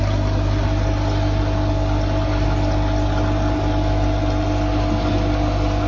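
Steady hum of an aquarium pump with water bubbling in the tank.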